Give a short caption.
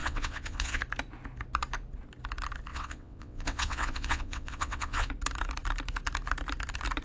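Continuous fast typing on a TADA68 mechanical keyboard with 68 g Outemu Sky tactile switches in a wooden case: a dense run of key clicks and clacks. Part of it is the switches stock, unlubed, and part with them lubed.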